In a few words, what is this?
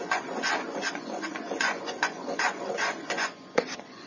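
spoon scraping pan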